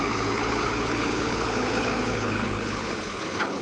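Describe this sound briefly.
Diesel engine of a Caterpillar 424E backhoe loader running under load as its front bucket pushes soil.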